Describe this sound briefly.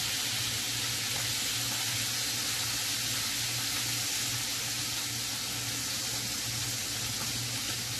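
FriChik vegetarian chicken pieces sizzling in a hot pot.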